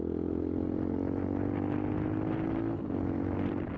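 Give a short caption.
Benelli TNT 125's small single-cylinder engine pulling up through the gears, its pitch rising and dropping back at each shift.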